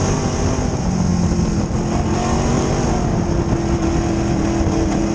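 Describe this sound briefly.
A dirt-track sportsman race car's V8 engine running hard, heard from inside the cockpit.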